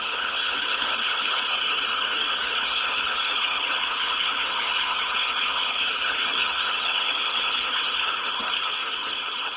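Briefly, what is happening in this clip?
Simulated diesel engine idling from the RC truck's Servonaut SMX sound module, a steady run through a small speaker with little bass.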